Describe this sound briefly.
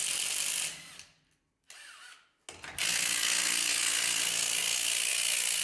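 Cordless impact wrench hammering the lug nuts off a Chevy C10's front wheel. It runs in about six bursts.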